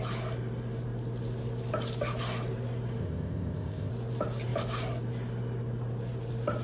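Long slicing knife sawing through the crusty bark of a smoked brisket, with a light tap of the blade on a wooden cutting board at the end of each slice, about every two and a half seconds. A steady low hum runs underneath.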